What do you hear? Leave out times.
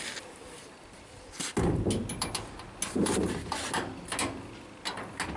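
Metal clunks, knocks and rattles as the steel tipping box's rear door on a towed paddock vacuum is swung shut and latched, with footsteps on concrete.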